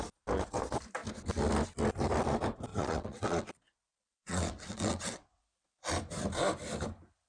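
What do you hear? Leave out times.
Hand pad saw cutting through plasterboard in rapid back-and-forth strokes.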